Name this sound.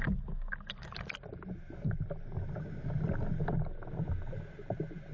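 kayak splashing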